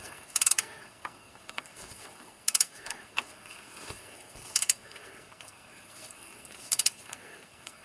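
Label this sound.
ratchet wrench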